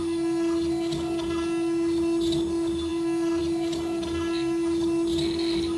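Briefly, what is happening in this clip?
CNC router spindle running at a steady pitch with a high whine while it carves wood, a faint scratchy hiss coming and going over it.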